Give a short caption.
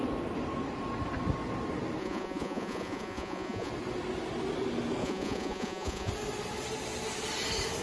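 A Tokaido Shinkansen Nozomi train moving past the platform. Its electric traction motors give a whine that rises steadily in pitch as the train picks up speed, over a constant rumble of wheels on rail.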